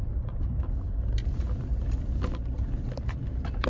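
Steady low engine and road rumble heard from inside a moving vehicle, with a few scattered light clicks and rattles in the cabin.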